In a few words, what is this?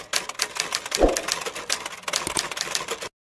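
typewriter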